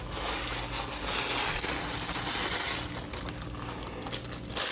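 Plastic wrapper of a Maruchan instant ramen packet crinkling as the crushed noodles are shaken out into a plastic bowl, in uneven rustling stretches with a louder rustle near the end.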